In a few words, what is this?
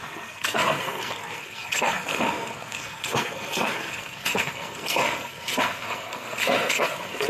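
water splash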